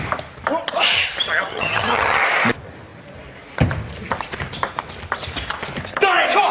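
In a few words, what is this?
table tennis ball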